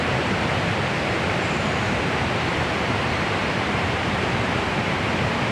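Steady rush of a flowing river, an even noise with no breaks.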